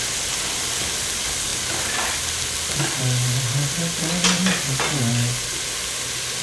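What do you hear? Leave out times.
Onions sizzling steadily in hot oil in a pot as they are stirred with a wooden spoon.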